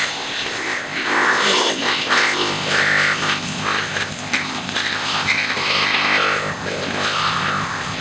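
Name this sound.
dirt bike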